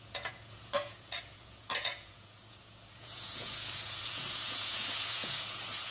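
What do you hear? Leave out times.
A spoon taps sharply several times as ground green chilli paste is knocked off a plate into a frying pan.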